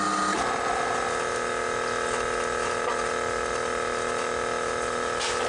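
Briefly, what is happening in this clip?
Keurig single-serve coffee maker brewing, its pump humming steadily while coffee streams into a glass mug.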